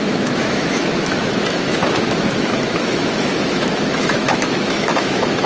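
Small kindling fire catching in a fire pit, over a steady rushing hiss, with a few sharp crackles a little past the middle.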